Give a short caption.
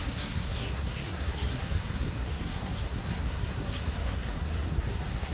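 European starlings giving scattered short chirps and whistles, over a steady low rumble.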